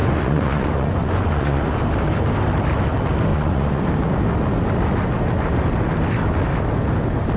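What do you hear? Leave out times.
John Deere 8430 tractor's six-cylinder diesel engine running as the tractor travels on the road, with heavy wind noise on the microphone.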